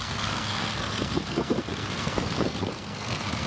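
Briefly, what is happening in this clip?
Avro Lancaster's four Merlin V12 engines running at taxi power, a loud steady drone as the bomber taxis past on grass.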